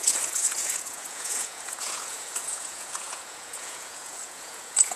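Soft footsteps and scuffs on riverbank gravel and stones, with one sharp click about five seconds in, over a faint steady hiss.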